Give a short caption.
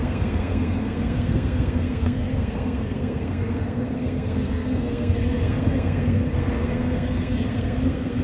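Long autorack freight train rolling past, a steady low rumble with a steady hum over it.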